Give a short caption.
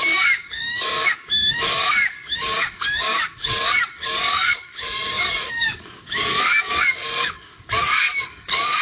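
Predator call sounding a shrill prey-distress squeal to call in coyotes.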